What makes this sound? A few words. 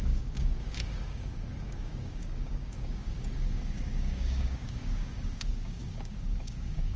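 car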